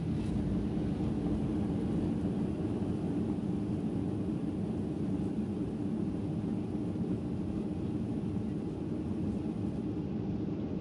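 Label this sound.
airliner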